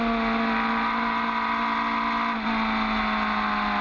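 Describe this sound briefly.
Suzuki GSX-R1000 K5 sport bike's inline-four engine pulling hard at speed.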